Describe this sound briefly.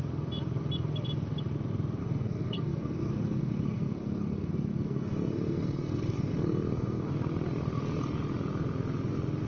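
Small motorcycle engines running steadily at cruising speed in a convoy, heard from a moving motorcycle.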